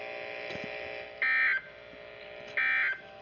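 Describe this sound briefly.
Weather radio speaker playing the SAME end-of-message data signal that closes a NOAA Weather Radio test.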